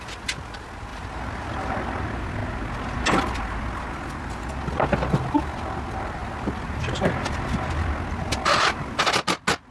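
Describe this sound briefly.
Wooden pieces and tools being handled on a plywood workbench: scattered knocks and clicks over a low steady hum.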